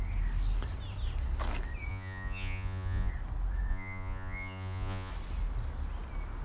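Small birds chirping: a string of short, repeated chirps over a steady low rumble.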